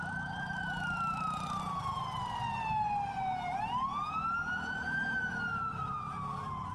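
Ambulance siren wailing over a low road rumble, in two slow cycles: each a quick rise in pitch, then a long fall. It cuts off suddenly just before the end.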